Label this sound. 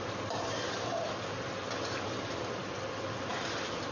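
sauce simmering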